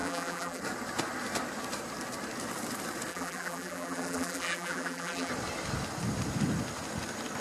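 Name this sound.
ambient noise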